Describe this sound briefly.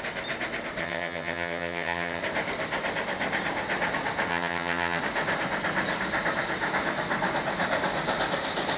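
Steam locomotive 5917, a 59 class 2-8-2, approaching under power.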